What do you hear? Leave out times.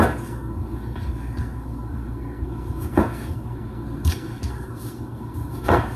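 Kitchen knife chopping against a cutting board.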